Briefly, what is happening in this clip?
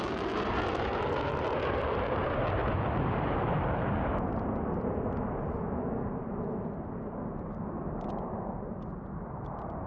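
Twin Pratt & Whitney F119 jet engines of F-22 Raptors taking off in afterburner and passing overhead.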